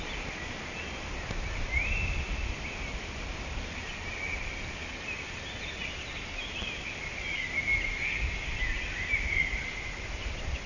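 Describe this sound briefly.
Forest ambience.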